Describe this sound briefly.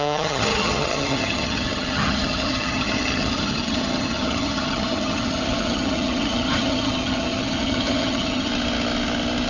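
Chainsaw cutting into the trunk of a dead poplar in several revved bursts: a couple of short ones.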